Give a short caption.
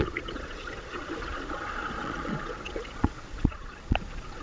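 Muffled water noise picked up by a submerged camera: a steady hiss with scattered clicks and gurgling.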